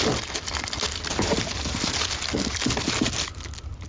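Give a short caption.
A cardboard parcel being unpacked by hand: a plastic bag crinkling, packing tape tearing off the box, and crumpled paper packing and cardboard rustling, in irregular bursts with short pauses.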